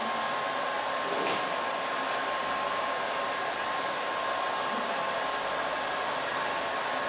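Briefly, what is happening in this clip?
Handheld hair dryer running steadily with a thin whining tone.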